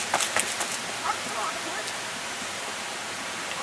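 Running footsteps, a few quick footfalls at the start, then faint distant shouts and a steady outdoor hiss.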